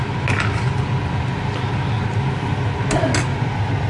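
A utensil stirring thick soup in a stainless steel pot, with a few light clicks of the utensil against the pot, twice near the start and a quick pair later, over a steady low hum.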